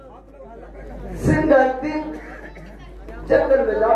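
A man's voice through a stage microphone and PA, delivering theatrical lines in short phrases with pauses between them, with a hall-like echo.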